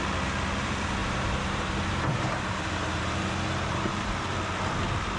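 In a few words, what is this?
tractor engine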